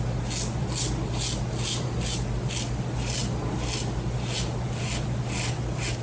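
Razorock Stealth Slant, a black aluminium slant-bar safety razor, scraping through lathered stubble on the chin and jaw in quick short strokes, about two or three a second, faint.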